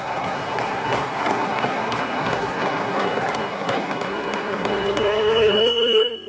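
Audience applauding, with a long held call rising above it near the end. It dies away about six seconds in.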